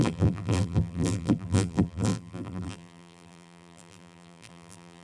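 Ratchet wrench clicking in quick strokes, about four a second, as a dash-bracket bolt is backed out. It stops about three seconds in, leaving a few faint metal ticks.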